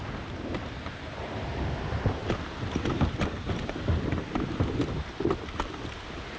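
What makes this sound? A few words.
water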